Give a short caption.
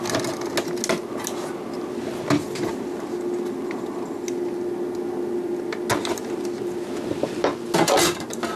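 Scattered clicks and knocks of plastic and circuit-board handling as the CD drive mechanisms and the main board are lifted and shifted by hand.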